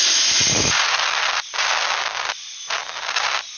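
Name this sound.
angle grinder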